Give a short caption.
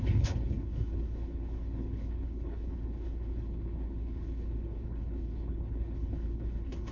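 Tram standing at a stop with its on-board equipment running: a steady low hum with a faint steady tone.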